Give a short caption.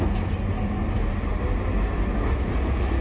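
Streetcar running, heard from inside the car.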